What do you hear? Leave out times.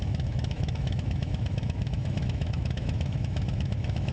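Several large touring motorcycles idling together while stopped, a steady low engine rumble.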